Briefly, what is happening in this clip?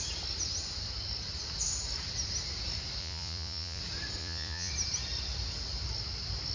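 Forest ambience: a steady high-pitched drone of insects, with many short bird chirps scattered through it over a low rumble.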